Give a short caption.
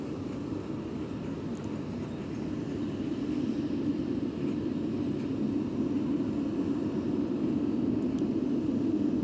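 Steady low rumble of a vehicle heard from inside it.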